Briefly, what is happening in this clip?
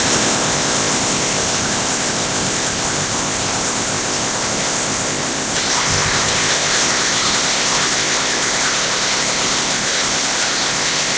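Whitewater rapids rushing steadily over rocks.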